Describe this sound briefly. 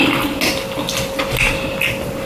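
Eating sounds of a person chewing battered fried flounder, with scattered sharp clicks and scrapes of a metal fork in a foil tray, under a faint steady hum.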